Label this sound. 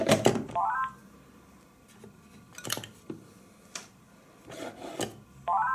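phone handset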